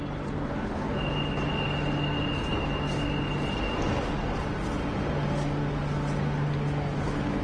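Metro station ambience: a loud, steady rumble with a low hum that comes and goes, crowd footsteps, and a thin high tone held for about three seconds starting a second in.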